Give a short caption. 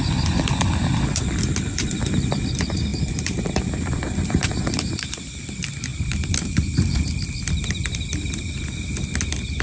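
Firewood crackling and popping in a folding fire pit: irregular sharp snaps over a low rush of burning.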